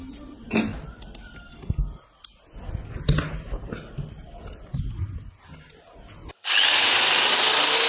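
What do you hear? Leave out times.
Dongcheng DJJ32 electric sheet metal shear running and cutting sheet metal: a loud, harsh buzz with a motor whine that rises and sags as the blades work through the sheet. It comes in three stretches split by abrupt breaks.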